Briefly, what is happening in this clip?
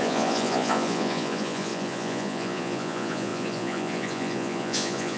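Dip-and-dunk film processing machine running, with liquid sounds of water and dripping from its chemical tanks.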